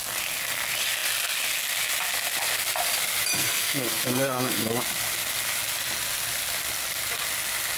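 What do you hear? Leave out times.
Beef slices, potato and long green beans sizzling on a nonstick grill pan over a portable gas stove.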